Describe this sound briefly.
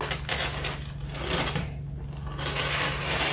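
Handling noise from a coated-canvas cosmetic pouch and its thin gold-tone metal chain: rustling and the chain jingling and clicking in several bursts.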